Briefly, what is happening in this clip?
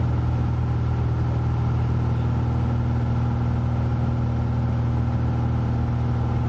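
Cessna light aircraft's piston engine and propeller running steadily in flight, heard from inside the cabin.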